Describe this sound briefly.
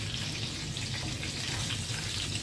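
Breaded mince-stuffed onion rings shallow-frying in oil over low heat: a steady sizzle with small crackling pops.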